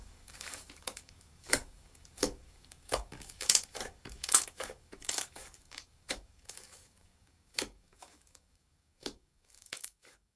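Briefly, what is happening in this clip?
Thick slime with eyeshadow powder mixed in, stretched and folded by hand.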